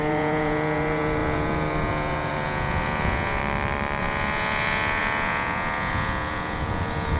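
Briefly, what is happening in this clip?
Radio-controlled Gypsy Moth model biplane's motor running steadily in flight, a single steady note whose pitch shifts slightly as the model flies.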